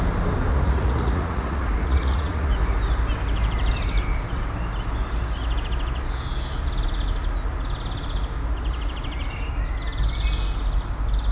all the mornings of the ... - apr 20 2013 sat
Maribor, Slovenia, 20 April 2013, 08:22